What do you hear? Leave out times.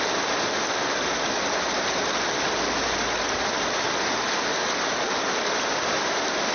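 Shallow mountain brook rushing over pebbles and small riffles: a steady, unbroken rush of flowing water.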